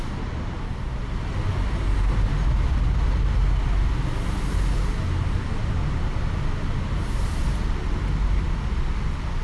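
Steady low rumble of city road traffic, swelling louder for a few seconds about one and a half seconds in.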